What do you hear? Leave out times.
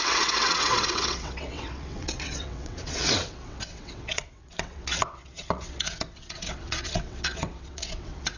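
Vintage countertop blender running on a dry load of tortilla chips.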